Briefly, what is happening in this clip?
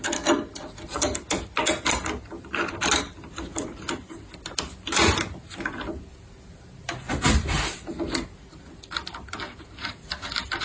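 Hands fitting a small metal clamp, bolt and nut onto the wooden upright of a kicksled: irregular small clicks, taps and rubbing of metal on wood.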